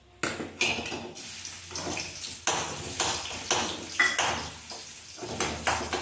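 Crushed garlic frying in hot oil in a small kadai for a tempering, sizzling with a sudden start about half a second in, while a metal spoon stirs it, scraping and clinking against the pan.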